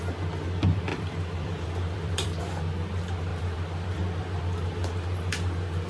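Tableware at a meal: a soft knock about a second in, then two sharp clicks of metal against ceramic plates, over a steady low hum.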